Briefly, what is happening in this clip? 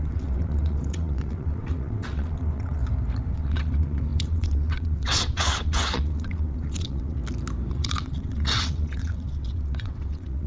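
Close-up eating of boiled lobster: shell pieces cracking and crunching between fingers and teeth, with chewing and sucking meat from the legs.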